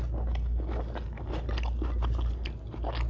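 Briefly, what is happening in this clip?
Close-miked chewing and mouth sounds of a person eating egg biryani, with many small wet clicks and crunches, and fingers working rice on a glass plate. A steady low hum runs underneath.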